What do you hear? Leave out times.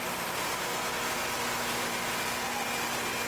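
TDP-600 dry ice production machine running steadily.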